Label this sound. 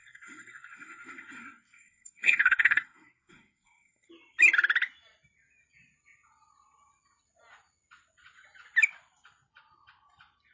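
bulbul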